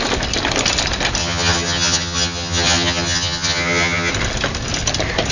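John Deere pedal tricycle rolling over a gravel driveway: a steady, rattling crunch of its hard wheels on the loose stones.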